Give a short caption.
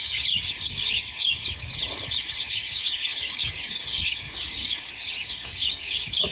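A colony of blue-cheeked bee-eaters calling continuously, many short rolling calls overlapping into a dense chorus.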